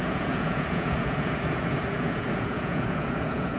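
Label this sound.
ferry engine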